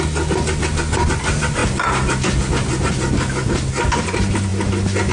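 Wooden spoon stirring and scraping through tomato sauce and onions in a stainless-steel Instant Pot inner pot, a quick run of scrapes and taps against the pot, deglazing the browned bits off the bottom.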